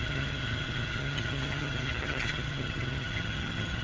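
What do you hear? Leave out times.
ATV engine running steadily as the quad rides over a rough dirt trail, with a few knocks and rattles from the machine jolting over bumps.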